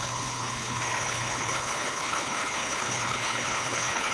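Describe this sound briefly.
Metal lathe running steadily under power, a low motor hum with a steady high whine, as a carbide threading tool takes a light finishing pass on a 5/16-24 left-hand thread cut in a steel drill-rod screw.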